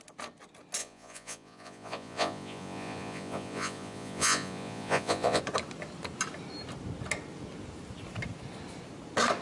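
Irregular small metallic clicks and taps from hands working the throttle control lever and fuel pump parts on an air-cooled diesel engine, with two sharper knocks, one near the middle and a cluster near the end.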